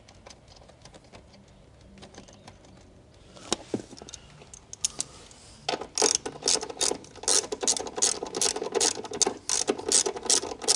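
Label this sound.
ratchet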